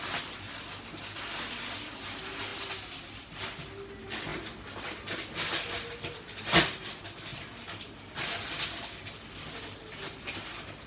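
Soft rustling and scratching from handling small toys and packaging close to the microphone, with one sharp click about six and a half seconds in.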